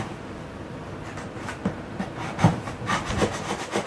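Scissors cutting through a corrugated cardboard box: faint, irregular scraping snips, the loudest a little past halfway.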